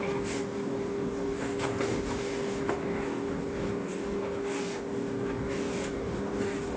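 An adult dog and a puppy play-fighting on carpet: scattered soft scuffles and mouthing noises over a steady hum.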